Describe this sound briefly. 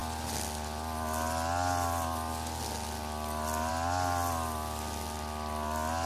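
STIHL FR3001 backpack brushcutter's two-stroke engine running at high speed while its nylon line cuts grass.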